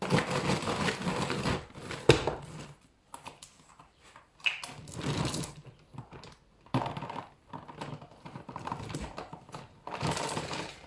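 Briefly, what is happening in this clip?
Metal roller chain clattering and diesel sloshing as a motorcycle drive chain is pulled out of a plastic bottle where it soaked in diesel, in a series of separate bursts of rattling.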